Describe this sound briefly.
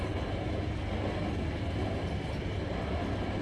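Empty bulk cement hopper wagons of a freight train rolling past, their wheels on the rails making a steady rumble.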